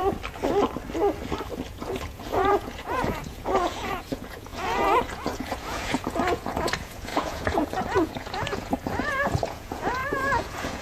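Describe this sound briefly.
Newborn springer spaniel × kelpie puppies squeaking and crying in a quick series of short, wavering calls.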